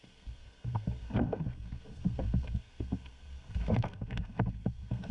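Repeated knocks and clunks as a canoe pole and boots strike the canoe's hull and the shoreline rocks while the canoe is brought in to the bank, with the densest knocking about a second in and again about three and a half seconds in. Rushing river water and a low rumble run underneath.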